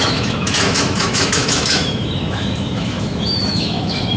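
A rapid run of clicks and rattles for about the first two seconds, then faint, high chirping bird calls that step up and down in pitch.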